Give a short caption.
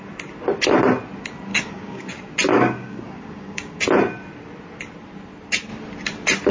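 A knife blade scraping a magnesium fire-starter rod over a plate of cotton.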